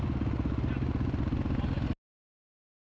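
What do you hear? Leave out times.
KTM dirt bike's single-cylinder engine running under way, its pitch rising and falling with throttle and gear changes.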